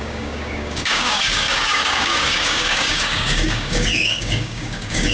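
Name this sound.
car engine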